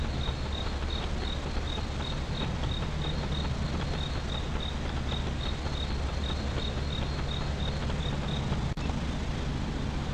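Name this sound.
cricket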